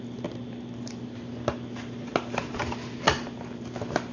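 Handling noise from a cardboard gift box being held open and moved: a scattering of light clicks and taps over a steady low hum.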